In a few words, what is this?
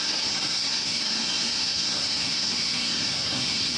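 CNC router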